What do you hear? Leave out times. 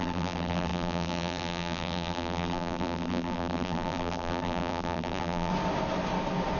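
Hino RK bus engine running under way, heard from inside the cabin, with a whine rising slowly in pitch and scattered clicks and rattles over a steady road noise.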